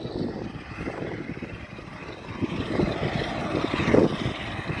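Class 47 diesel-electric locomotive's Sulzer twelve-cylinder engine working hard under power, clagging black exhaust, a steady drone with an uneven, swelling low rumble.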